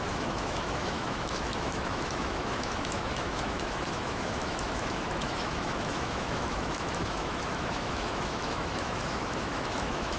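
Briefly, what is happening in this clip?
Steady rain.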